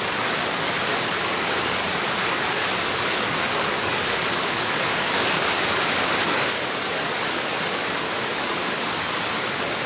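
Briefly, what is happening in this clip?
A tall waterfall swollen by heavy rain, with a loud, steady rush of falling water. Its tone shifts suddenly a few times.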